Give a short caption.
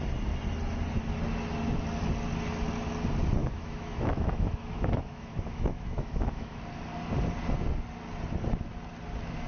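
Truck engine running while driving over a rough off-road track.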